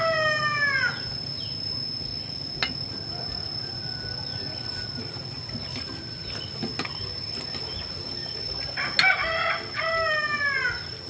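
Rooster crowing twice, about ten seconds apart, each crow a falling call of nearly two seconds.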